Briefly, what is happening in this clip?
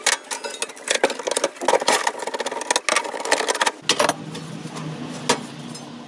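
Steel sheet and square tubing being handled and clamped at a metalworking bench: scattered metal clanks and knocks.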